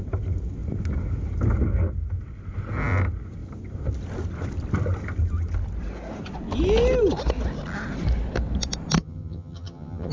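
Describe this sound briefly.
Wind buffeting the microphone in gusts and water slapping against a plastic fishing kayak, with scattered knocks and rustles as a large fish is handled on deck.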